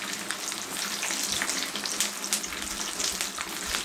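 Minced-meat chapli kababs and halved green chillies shallow-frying in hot oil in a pan: a steady sizzle with dense, fine crackling.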